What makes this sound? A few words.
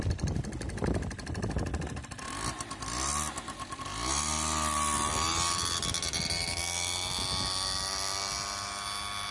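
scooter engine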